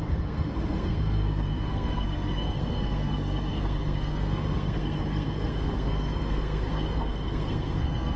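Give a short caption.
Porsche 911 Carrera (996) driving with road and wind noise and a steady high whine from its front left wheel bearing, which is failing.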